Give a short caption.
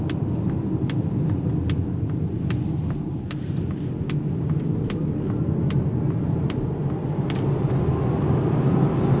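Inside the cabin of a Polestar 2 Long Range Dual Motor electric car gathering speed.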